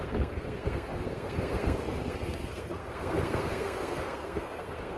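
Wind blowing across the microphone over the rushing wash of water beside a moving boat, a steady noise without any distinct engine tone.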